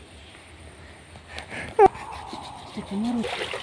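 Soft splashing and trickling of river water as a person washes her legs and feet by hand, scooping water over them, mostly in the second half.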